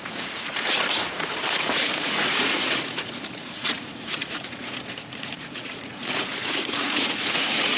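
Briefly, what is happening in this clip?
Zucchini plants' large leaves and stems rustling and crackling as they are pushed aside and handled during picking, with scattered small snaps and clicks.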